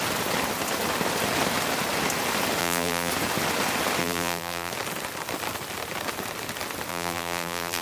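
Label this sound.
rain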